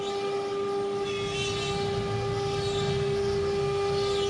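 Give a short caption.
CNC router spindle running with a steady high whine, with a harsher cutting noise from the bit that comes and goes.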